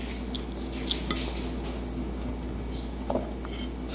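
A toddler eating corn kernels: a few small sharp clicks and smacks about a second in and again past three seconds, over a steady low electrical hum.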